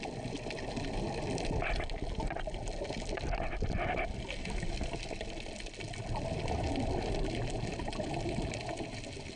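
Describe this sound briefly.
Muffled underwater rush of water moving past a diver's camera, swelling and fading as he swims.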